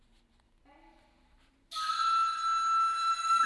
The Xiqu Center of Taiwan, Taipei City - Command and rehearsal
Command and rehearsal